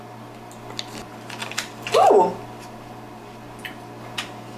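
A few faint clicks from people eating a chocolate-covered toffee bar, with one short voice sound falling in pitch, like a murmured "mm", about two seconds in, over a steady low hum.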